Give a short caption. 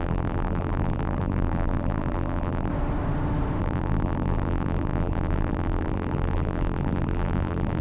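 Ferrari GTC4Lusso V12 with a Capristo exhaust cruising at steady speed, its engine note faint under heavy wind and road noise on an outside-mounted camera, rising gently in pitch a few times.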